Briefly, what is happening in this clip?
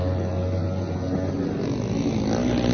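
Several flat-track racing motorcycles running on a dirt oval. Their engines rev up and fall back as the riders go through the turn, and the sound swells and fades as bikes pass.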